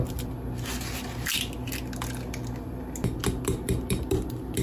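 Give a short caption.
Kitchen utensils clinking and knocking against dishes.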